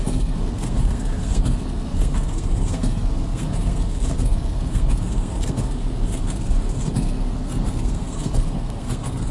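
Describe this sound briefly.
Rain hitting the roof and windshield of a car, heard from inside the cabin as a dense, steady spatter over the low rumble of the car driving on a wet road.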